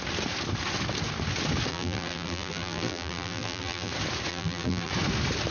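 Wind buffeting the microphone in irregular low gusts over a steady hiss.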